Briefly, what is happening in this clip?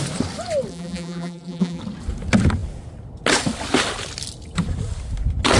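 Glass bottles dropped onto paving tiles and shattering, in a series of separate crashes one after another.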